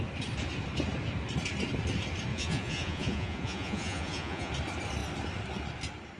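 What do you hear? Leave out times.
The last high-sided open freight wagons of a goods train rolling past, a steady rumble with the wheels clicking over the rail joints.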